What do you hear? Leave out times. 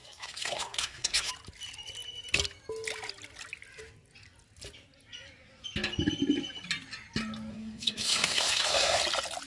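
Water sloshing and splashing in an aluminium bowl as small fish are rubbed and washed by hand, coming in bursts with short pauses between.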